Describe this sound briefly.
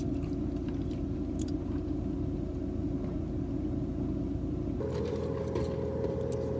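Chewing and biting into a chicken sandwich, with soft mouth clicks and a sip through a straw, over a steady low hum in a car cabin.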